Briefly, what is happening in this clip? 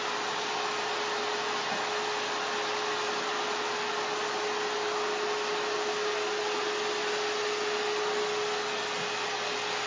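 A household appliance running: a steady whirring noise with a constant mid-pitched hum.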